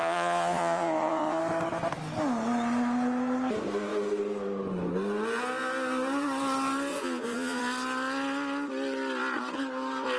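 Racing car engines at full throttle on a hillclimb, revving up and dropping sharply in pitch at each gear change, several times over.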